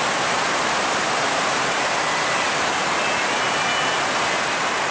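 Steady, even rushing hiss with no separate events, easing slightly near the end.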